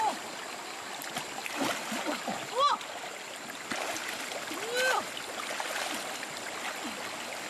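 Hands splashing and groping in a shallow rocky stream, feeling under fern fronds laid in the water for fish, over the steady rush of flowing water. Short voice calls break in now and then.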